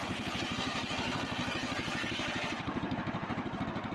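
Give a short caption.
Homemade engine-driven circular saw bench running steadily while its blade rips old trembesi (rain tree) hardwood boards.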